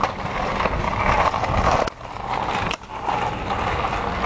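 Kick scooter wheels rolling over a concrete ramp, a steady noisy rumble that drops away briefly about two seconds in and again about three seconds in.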